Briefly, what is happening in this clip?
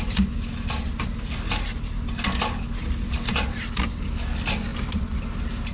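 Drain jetter's engine running with a steady low hum, with irregular sharp clicks and ticks scattered over it.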